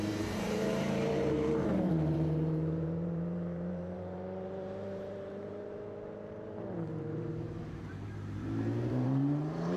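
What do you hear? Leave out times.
BMW E92 coupés accelerating hard in several clips one after another: the engine note climbs with the revs and drops at each gear change or lift-off.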